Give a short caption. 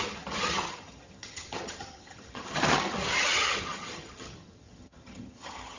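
Broad metal taping knife scraping dried joint compound off a reinforced plasterboard corner tape to take off the small ridges of excess, in a series of uneven rasping strokes.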